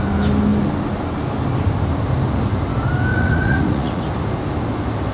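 Outdoor ambience: a steady low rumble, with a few short high chirps and a brief slightly rising tone about three seconds in.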